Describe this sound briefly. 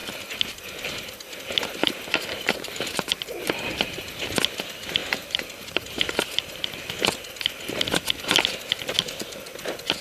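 Mountain bike descending a dirt trail, rattling and knocking irregularly as its tyres run over rocks, roots and pine needles.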